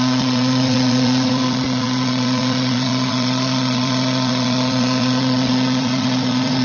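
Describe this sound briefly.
Small brushed DC motor running at 12 volts and spinning a homemade transparent plastic-bottle propeller.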